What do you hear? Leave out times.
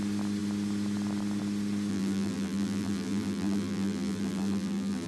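Cabin sound of a C-27J Spartan in flight, heard close to the propeller: its turboprop engines and six-bladed propellers drone with a steady, deep hum that does not change.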